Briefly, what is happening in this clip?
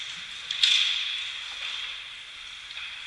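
Ice hockey skate blades scraping and carving the ice.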